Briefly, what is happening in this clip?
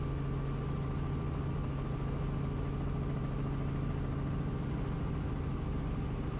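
Helicopter in flight: a loud, steady drone with a strong low hum and several fainter, higher steady tones above it, unchanging throughout.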